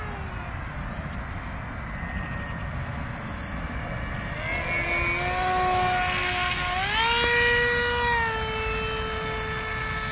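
Radio-controlled model plane's motor and propeller whining in flight. It grows louder as the plane passes close, about four and a half to eight and a half seconds in, and its pitch steps up as the throttle opens before easing back to a steady note.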